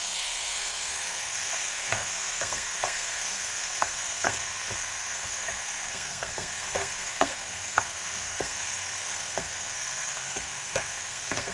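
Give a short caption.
Chicken pieces with onion and capsicum sizzling in oil in a non-stick frying pan, stirred with a steel slotted spoon that clicks and scrapes against the pan.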